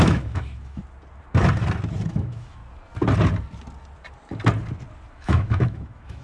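Fodder turnips dropped one at a time into a plastic bucket, each landing with a dull thud against the bucket and the roots already in it. About seven thuds at uneven intervals of roughly a second, as the bucket fills.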